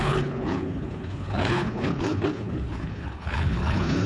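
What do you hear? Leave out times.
Monster truck's supercharged V8 revving hard, its pitch surging up and down, with several sharp knocks along the way.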